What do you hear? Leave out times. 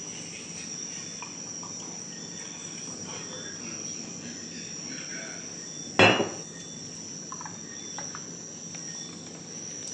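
A steady, high chorus of night insects.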